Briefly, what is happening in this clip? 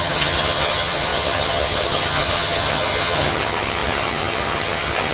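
Heavy rain falling steadily, with a stone pestle grinding and scraping chilies and shallots into sambal in a stone mortar.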